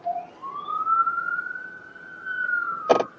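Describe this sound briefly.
A siren wailing, its pitch sliding slowly down, back up and down again.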